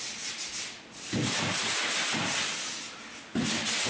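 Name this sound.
sanding block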